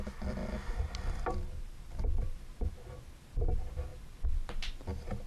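Handling noise from the camera being moved and reframed: irregular low thumps and knocks with a few sharp clicks.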